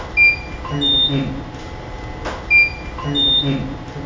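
Camera shutter and studio flash firing twice, about two and a half seconds apart. Each shot is followed by two short high beeps of different pitch as the flash units recycle and signal ready.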